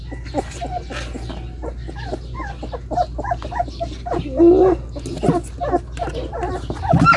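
18-day-old German Shepherd x Belgian shepherd puppies squeaking and whimpering in many short, high calls, with a louder whine about four and a half seconds in. A sharp knock sounds near the end.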